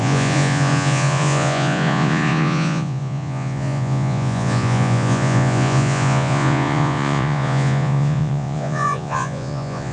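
ModStox stock car engines running at a steady note as the cars drive round a shale oval; the note shifts about three seconds in. A person's voice is briefly heard near the end.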